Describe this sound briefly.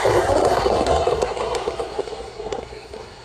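A scooter rides through a shallow mud puddle, its wheels splashing and spraying water.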